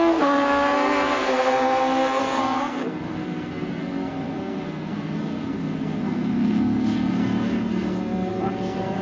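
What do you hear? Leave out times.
Several sportbike engines racing past at high revs, their pitch climbing and dropping back as the riders shift up through the gears, with overlapping bikes at different pitches.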